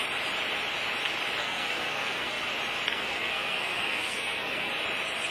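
Steady, even hiss of recording background noise, with a couple of faint ticks along the way.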